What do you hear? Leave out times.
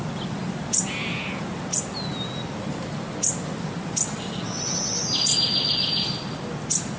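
Birdsong.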